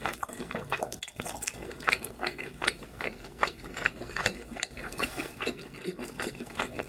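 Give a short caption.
Close-miked chewing of cheese pizza with a crisp crust and a topping of mashed avocado: rapid crunchy clicks mixed with wet, squishy mouth sounds.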